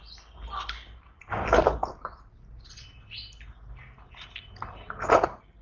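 Fingers mixing rice into wet curry on steel plates, with wet squelching and scraping and short high squeaks. Two louder wet squelches come about one and a half seconds in and again near the end.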